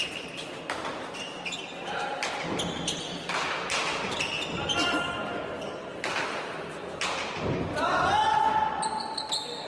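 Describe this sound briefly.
A pelota rally in an echoing hall.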